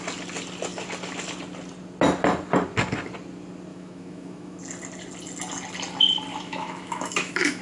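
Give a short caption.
Drink being mixed on a kitchen counter: glass bottles and a drinking glass clink and knock as they are handled and set down, and juice is poured into a glass.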